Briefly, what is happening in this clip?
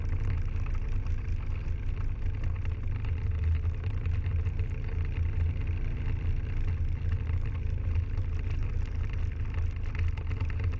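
Can-Am Outlander 1000 XT-P ATV's V-twin engine running steadily at cruising speed, a strong low drone, with wind noise on the microphone.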